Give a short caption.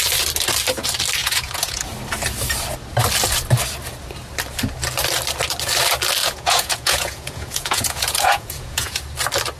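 Clear plastic packaging bags and bubble wrap rustling and crinkling under hands as an order is packed, in many short bursts.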